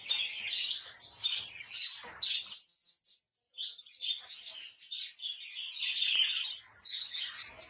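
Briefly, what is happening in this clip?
Fallow king budgerigars chattering and warbling without a break, a dense run of high chirps and squawks.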